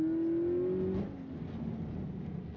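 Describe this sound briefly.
Toyota 86's flat-four engine heard from inside the cabin, revving up and dropping back again and again as the car accelerates and shifts through the gears, over steady road noise.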